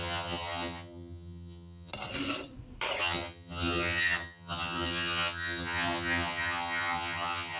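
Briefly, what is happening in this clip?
Metal spoon stirring a thick, wet cocoa mixture in an enamel bowl, scraping and clinking against the bowl with short pauses.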